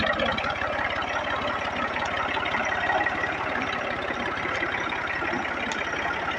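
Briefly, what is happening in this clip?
New Holland 480 tractor's diesel engine running steadily with a fast, even firing beat as it drives.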